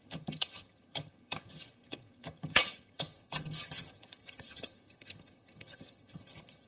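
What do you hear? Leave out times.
Slime being squeezed and kneaded by hand with broken white foam blocks mixed in, giving a dense, irregular crackling and popping, with a few louder pops.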